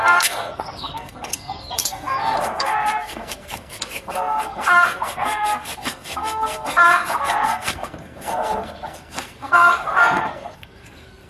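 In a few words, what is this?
bird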